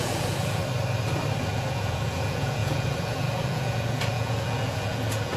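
Steady low mechanical hum with an even background noise and a few faint clicks.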